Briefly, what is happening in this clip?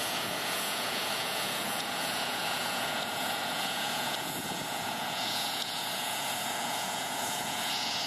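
Deutz-Fahr M1002 combine harvester running and threshing buckwheat as it moves away.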